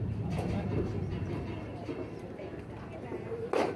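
Baseball bat striking a pitched ball once, a single sharp crack near the end, over faint background chatter.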